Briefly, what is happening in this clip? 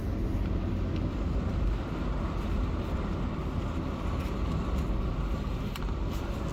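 Steady rumble of a car driving at road speed, heard from inside the cabin: tyre and engine noise.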